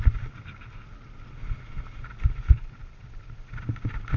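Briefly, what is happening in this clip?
Mountain bike riding over a rough dirt trail: a continuous rumble and rattle with wind on the microphone, broken by sharp knocks from bumps.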